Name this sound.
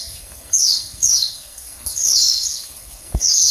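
white-eye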